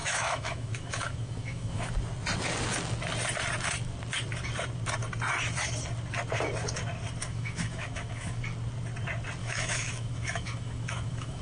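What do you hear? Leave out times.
Scissors snipping in short, faint, irregular cuts, trimming off excess from a paper and toothpick craft, with light handling of the paper.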